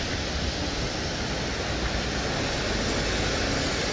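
Steady rushing noise of a rain-swollen city stream mixed with a low rumble of road traffic.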